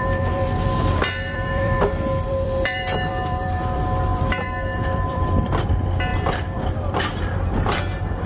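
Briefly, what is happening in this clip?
Eureka & Palisade #4, an 1875 Baldwin 4-4-0 steam locomotive, gives two short whistle toots.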